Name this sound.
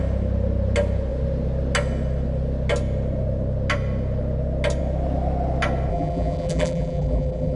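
pocket watch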